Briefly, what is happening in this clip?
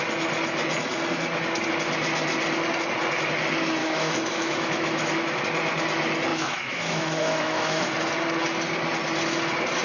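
Handheld immersion blender running steadily, its motor a constant hum, as the blade churns a pot of thick tomato and roasted red pepper soup.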